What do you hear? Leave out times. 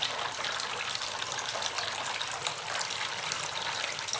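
Small tabletop cascade fountain running: water spilling from its two spouts into the basin below, a steady trickle.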